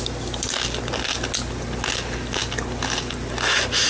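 Hard taco shell being bitten and chewed: irregular crisp crunches, a few each second.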